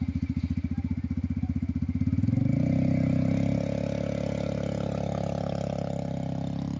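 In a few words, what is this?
ATV engine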